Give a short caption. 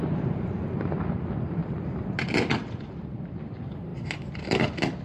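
Daytime fireworks display.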